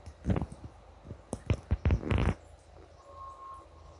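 A person sniffing close to the microphone: several short bursts of breath through the nose, the loudest cluster a little past the middle.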